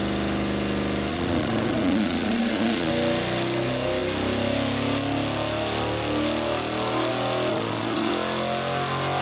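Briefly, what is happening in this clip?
383 cubic-inch small-block Chevy V8 with a cross-ram intake and two four-barrel carburetors making a dyno pull under load. Its pitch climbs steadily as the revs rise from about 3,000 to 5,500 rpm.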